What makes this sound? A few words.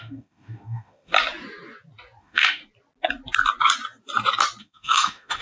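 scissors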